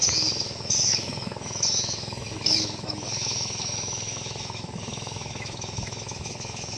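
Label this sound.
birds and insects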